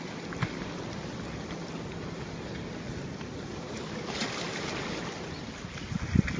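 Steady wash of sea water and surf around the jetty rocks. From about six seconds in, wind gusts buffet the microphone in low rumbles.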